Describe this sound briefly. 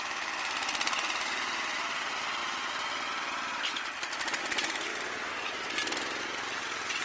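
Small engine of a homemade self-propelled drilling rig on chained, tracked wheels, running under load as the rig drives.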